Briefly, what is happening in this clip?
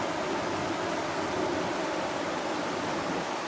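Steady rush of water pouring over a river weir.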